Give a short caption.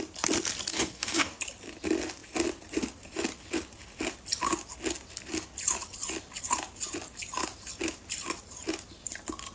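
Clear hard ice being bitten and chewed.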